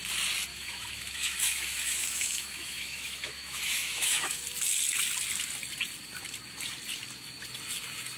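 Water sloshing and splashing in a concrete trough as a baby elephant steps around in it and dips its trunk in, with irregular small splashes.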